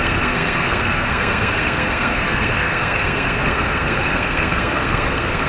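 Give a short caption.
River rapids rushing over bedrock, a steady even rush of water.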